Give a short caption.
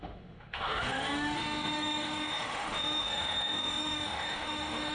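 A few handling clicks and knocks.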